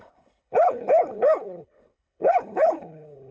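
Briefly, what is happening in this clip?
Dog barking in quick bursts of three or four short barks with short pauses between them, ending in a longer, low steady note.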